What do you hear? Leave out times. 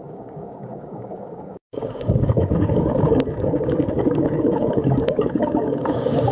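Underwater ambience from a diving camera: a dense, muffled gurgling and bubbling water noise with a few sharp clicks.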